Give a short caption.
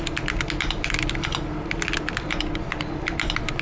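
Typing on a Bubble 75 mechanical keyboard with stock Gateron Ink Yellow linear switches, PBT keycaps and EVA foam.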